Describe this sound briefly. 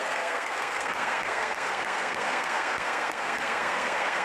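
Concert-hall audience applauding.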